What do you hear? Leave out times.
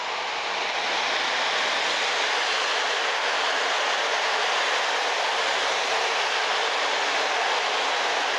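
Locomotive-hauled passenger train passing at speed.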